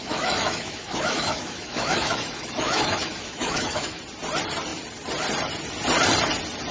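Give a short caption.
Automatic wire mesh welding machine running.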